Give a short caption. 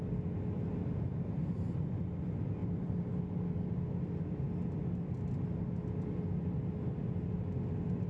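Steady cabin noise of an Airbus airliner in flight, heard from a window seat over the wing: an even rumble of the engines and rushing air, with a low steady drone running through it.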